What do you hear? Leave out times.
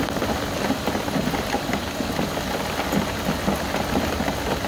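Steady rain falling in a thunderstorm.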